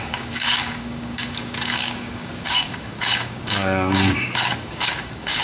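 Small hand ratchet clicking in short back-and-forth strokes as a bolt is turned out of a motorcycle engine side cover, about two to three clicks a second at an uneven pace.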